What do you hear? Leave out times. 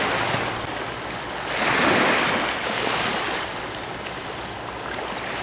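Small sea waves breaking and washing onto a sandy shore.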